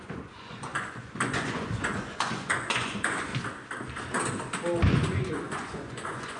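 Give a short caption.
Table tennis balls being hit in rallies: a quick run of sharp clicks of the celluloid-type ball on bats and table, broken by short pauses between points, from more than one table at once.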